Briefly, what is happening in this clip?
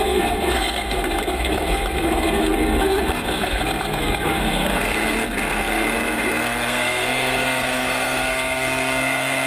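Engine of a Toyota 1450-class off-road race truck running hard at speed on a dirt road, over steady tyre and wind noise.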